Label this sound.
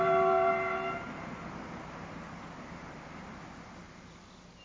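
train horn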